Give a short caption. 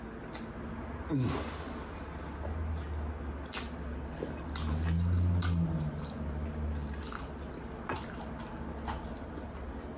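Close-miked chewing and biting of sticky sesame chicken wings, with wet mouth clicks scattered throughout. A short vocal sound falling in pitch.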